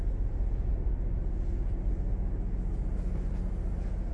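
Steady low machinery hum inside a motorhome, with a single sharp click near the end.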